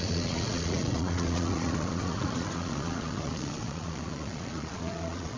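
Steady outdoor background rumble with a hiss, swelling slightly for a moment about half a second in.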